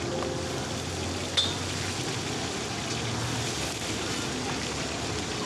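Fish and green chillies deep-frying in hot mustard oil in a karahi: a steady sizzle of bubbling oil. A single sharp clink comes about a second in.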